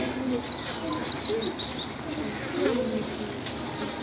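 A small bird chirping: a quick run of short, high notes, about eight a second, for the first two seconds. Fainter low, curving sounds lie under it.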